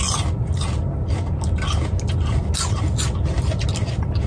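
Someone chewing and crunching food close to the microphone, with scattered crisp crunches.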